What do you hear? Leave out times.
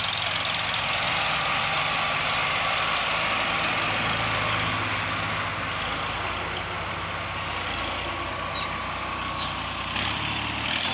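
New Holland 3600-2 tractor's diesel engine running steadily under load while it pulls a rotavator through the soil.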